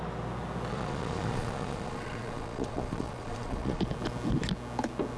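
RV air conditioner running with a steady hum. A few sharp clicks and knocks come near the end.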